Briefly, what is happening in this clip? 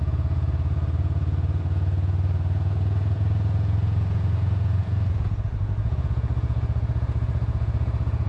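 Honda Rebel 500's 471 cc parallel-twin engine running at low road speed, heard from the rider's seat.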